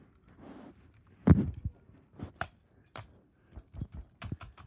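A string of sharp, irregular clicks and knocks from handling, about a dozen over a few seconds, the loudest about one and a half seconds in, with a soft rustle just before.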